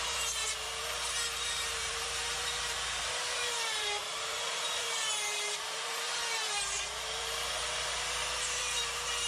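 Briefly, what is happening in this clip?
Electric die grinder with a coarse burr cutting and rounding wood on the branches of a carved tree. Its motor whine holds steady and dips briefly in pitch again and again as the burr bites in.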